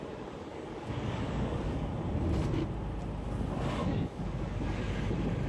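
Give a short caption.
Wind noise on the microphone and road noise of a moving car heard from inside the cabin, a steady low-pitched rush that swells in gusts a few times.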